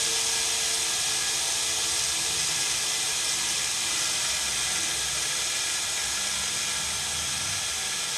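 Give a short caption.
3D-printed Tesla turbine with aluminium disks coasting down: a steady high-pitched whine and hiss that slowly fades and sinks in pitch as the rotor slows.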